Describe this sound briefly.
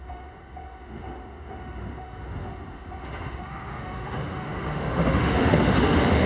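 Level-crossing warning bell ringing steadily as a 521-series electric train passes.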